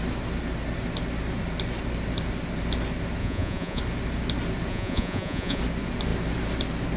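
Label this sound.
clicks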